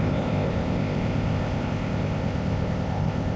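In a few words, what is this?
road roller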